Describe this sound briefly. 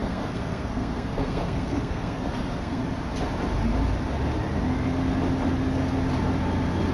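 Diesel railcar running at speed, heard from inside the carriage.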